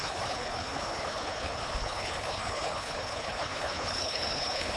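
Steady forest insect buzzing, a thin constant high note that swells briefly near the end, with one short low thump about two seconds in.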